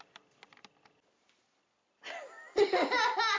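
A few faint clicks, then a short gap, then a boy laughing loudly from about two and a half seconds in.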